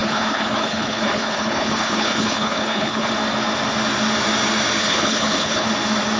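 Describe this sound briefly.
Laguna bandsaw running with a steady motor hum while its blade saws a curve through a thick wooden block.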